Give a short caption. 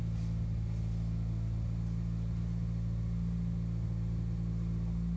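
Toyota Celica GT-S's 2ZZ-GE four-cylinder engine running with its cat-back exhaust removed. It idles steadily.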